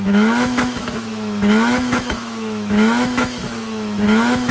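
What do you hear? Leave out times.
Mazda RX-8's twin-rotor Wankel engine revved hard and held at high revs.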